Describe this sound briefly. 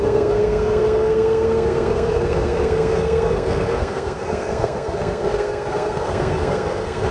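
Acura NSX's stock 3.0-litre V6 heard from inside the cabin at racing speed, over steady road and tyre noise.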